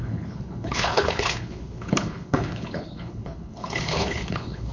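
Soaked basmati rice and its water tipped from a bowl into a steel pot of boiling water, splashing in two pours, about a second in and again near the end, with a couple of sharp knocks in between.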